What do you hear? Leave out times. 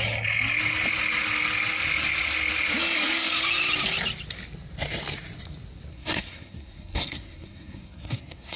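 Small electric motors and gearboxes of a Huina radio-controlled model excavator whining as the boom and bucket move, the pitch dipping and rising with each movement.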